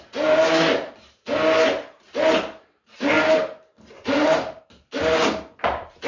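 Immersion blender in a stainless steel pot of smoked mackerel and cream cheese, run in short pulses: about eight bursts of motor whine, each under a second, with brief pauses between. It is pulsed rather than run continuously so the spread stays slightly chunky.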